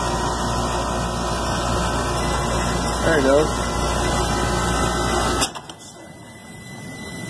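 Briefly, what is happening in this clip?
Carrier rooftop AC unit's compressor running with its condenser fans disconnected, a steady mechanical drone as head pressure climbs toward the fan cycle switch's closing point.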